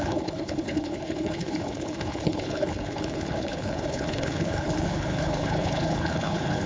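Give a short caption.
A small model steam engine running, its speed rising and falling several times.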